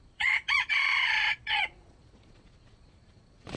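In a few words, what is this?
rooster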